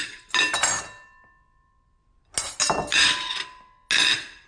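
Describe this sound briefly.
Ceramic plate clattering in sharp clinks.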